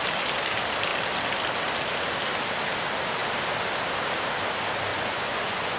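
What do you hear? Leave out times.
Steady rain falling on standing floodwater, an even unbroken hiss.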